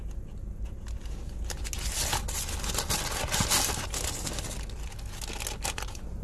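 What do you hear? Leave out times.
A cardboard takeout box being handled and opened and a burger's paper wrapper being unfolded: paper crinkling and rustling in repeated bursts.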